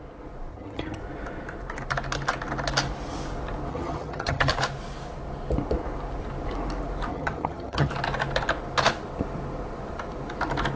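Computer keyboard keys being typed in several short bursts of rapid clicks with pauses between them.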